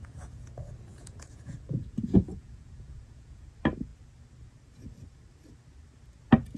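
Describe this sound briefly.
Glass-and-steel lid being shifted on a large cooking pot used for a herbal steam bath: scattered soft knocks and rubbing.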